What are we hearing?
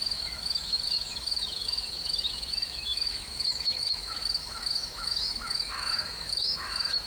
Soundscapes > Nature
Grillons Chateau Matin
Crickets (or more generally orthoptera) in the morning in the village of Chateau, Bourgogne, France. Birds in the background (among them, blackbirds, black redstart, blackcap, chaffinch, pigeons, a rooster). Some light sounds of nearby sheep. Passing car, a plane, some light wind. 2xEM272 electret mics in ~1m AB stereo.
crickets, insects, orthoptera, morning, field-recording, dawn